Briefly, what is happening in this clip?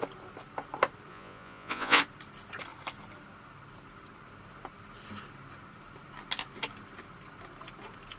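Scattered light clicks and clacks of chopsticks against a plastic food container and bowls as food is picked up and eaten.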